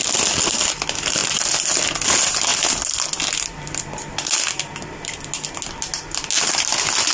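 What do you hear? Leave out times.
Plastic instant-noodle packet crinkling and rustling as it is handled and opened, and the seasoning sachets and noodle block are taken out.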